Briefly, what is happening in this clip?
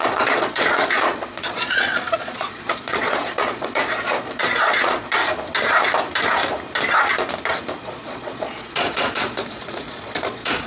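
Metal spoon scraping and clinking against a metal pan while stirring thick lentil curry: an irregular run of strokes with a few short pauses.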